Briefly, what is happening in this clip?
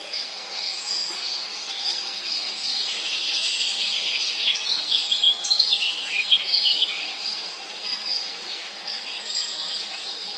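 Woodland songbirds singing.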